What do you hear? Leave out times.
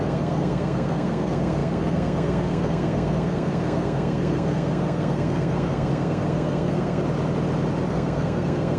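Steady drone of running machinery in a ship's engine room, with a constant low hum.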